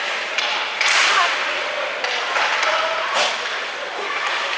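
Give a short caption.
Thuds and knocks of play echoing in a large hall, about five sharp hits, with players and spectators calling out.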